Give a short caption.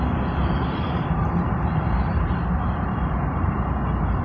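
Steady low rumble of idling engines and road traffic heard from inside a car.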